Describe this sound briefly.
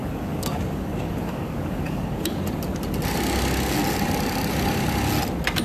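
Steady workshop machinery noise.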